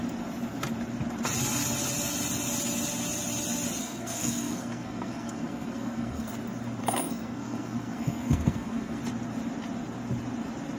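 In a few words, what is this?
drill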